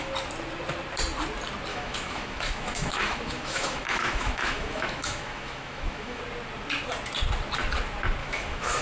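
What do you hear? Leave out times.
Close-up eating sounds: a man chewing rice and food eaten by hand.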